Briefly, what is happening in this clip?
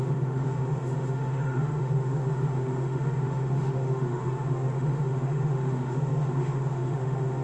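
A steady low hum from a car idling while stopped in traffic, unchanging throughout.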